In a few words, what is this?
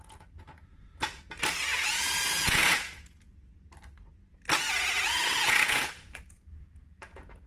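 cordless drill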